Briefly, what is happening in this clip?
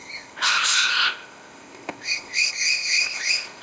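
Rainbow lorikeet calling.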